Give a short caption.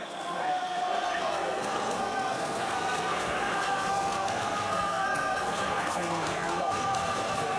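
Crowd of spectators shouting and calling out over one another, a loud, steady din of overlapping voices with some long held shouts.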